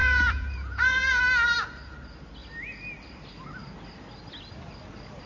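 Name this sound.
eagle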